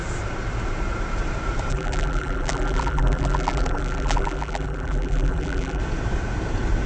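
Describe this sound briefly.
Road noise inside a vehicle's cabin while driving on an unimproved dirt road: a heavy low rumble from the tyres and suspension over the rough surface, with scattered sharp clicks and knocks and a thin steady whine.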